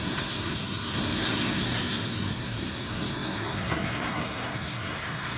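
Fire burning after a gas cylinder blast: a steady rushing hiss, with a couple of faint cracks at about one and one and a half seconds in.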